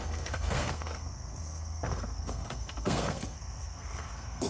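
Stiff paper leaf bags being shifted and set down on gravel, with rubber-booted steps on the stones: a few sharp crunches and rustles, the loudest about three seconds in. A faint steady high insect-like drone runs underneath.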